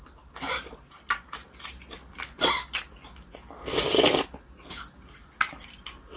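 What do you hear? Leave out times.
A person eating: chewing and small mouth clicks.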